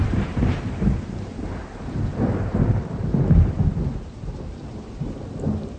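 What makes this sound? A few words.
thunderstorm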